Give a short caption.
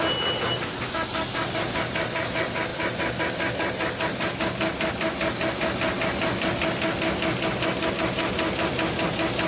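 Horizon AFC-566FG automatic paper folding machine running, with a fast, even mechanical clatter as sheets feed through its fold plates and rollers.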